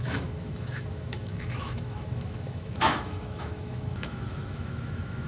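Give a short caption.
Knife scraping and rubbing along fish skin against a cutting board as fillets are skinned: short, scattered scrapes.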